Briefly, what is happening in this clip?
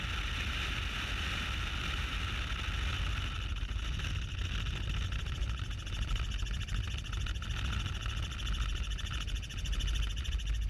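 Helicopter in flight: a steady, loud mix of rotor and engine noise, with heavy wind rumble on the camera's microphone.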